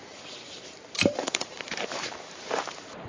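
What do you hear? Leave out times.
Small hatchet chopping dry fallen branches.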